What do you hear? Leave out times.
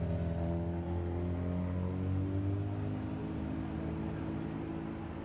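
Motor vehicles on the road, with a steady wash of traffic noise.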